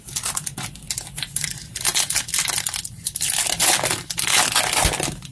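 Foil wrapper of a Topps Chrome Update baseball card pack being torn open and crinkled by hand: a dense run of crackling that starts just after the beginning, is loudest in the middle and dies away near the end.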